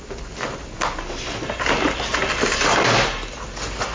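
A few knocks and light clatter from objects being handled against wood, a small one about a second in and the loudest, a solid thump, just after three seconds.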